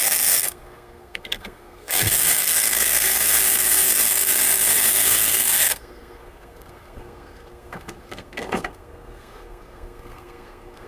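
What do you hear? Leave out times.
Power ratchet spinning nuts off a truck's battery junction block, in two runs.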